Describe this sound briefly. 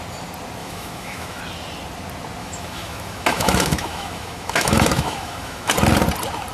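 1991 Evinrude 3 hp twin two-stroke outboard being pull-started cold after ten years in storage.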